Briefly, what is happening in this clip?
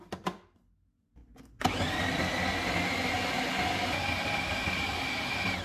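Electric food chopper: a few plastic clicks as the lid is fitted.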